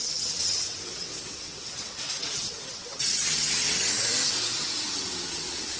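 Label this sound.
car engine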